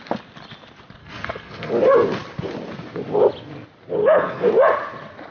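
Light knocks of hooves on dirt, then four short, loud animal calls with an arched pitch, starting about two seconds in.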